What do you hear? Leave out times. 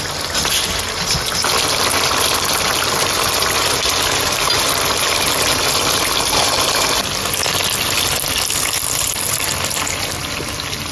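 Chicken wings frying and sizzling in a wok.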